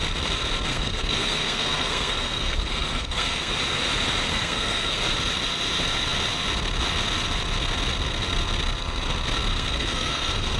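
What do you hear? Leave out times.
Single-cylinder dual-sport motorcycle engine running at a steady cruise on pavement, with wind rushing over the microphone.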